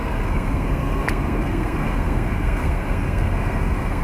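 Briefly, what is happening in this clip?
Broadcast line-up test tone.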